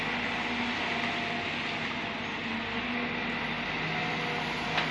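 Sumitomo SH210 hydraulic excavator's diesel engine running steadily under load as the boom and bucket work soil, with one sharp click about five seconds in.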